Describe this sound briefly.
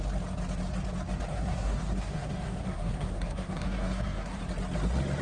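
Big Bat Boat 28 powerboat engine running low and steady.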